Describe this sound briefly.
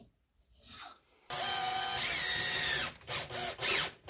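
An Original Prusa i3 MK3 3D printer running a print, its stepper motors humming steadily.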